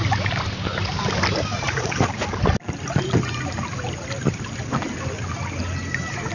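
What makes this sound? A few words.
stream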